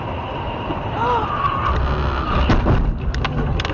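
Road and engine noise inside a car at highway speed. About two and a half seconds in there is a heavy thump, followed by a quick run of sharp knocks and clatter, and then the audio cuts off suddenly.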